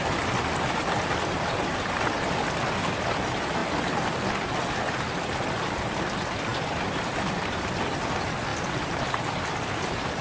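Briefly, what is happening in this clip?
Steady rain falling.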